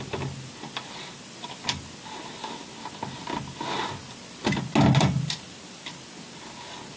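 Handling noise from a leather briefcase and a notebook: faint rustles and light taps, then a sharp knock about four and a half seconds in as an object is set down on the workbench.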